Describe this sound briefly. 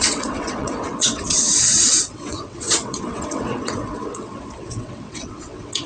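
Close-up mouth sounds of eating fried quail by hand: wet chewing, lip smacks and many small clicks as fingers tear the meat from the little bones.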